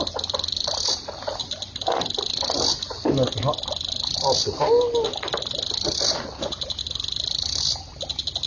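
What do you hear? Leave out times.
An insect calling in high-pitched phrases.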